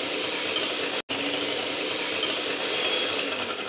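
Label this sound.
hand mixer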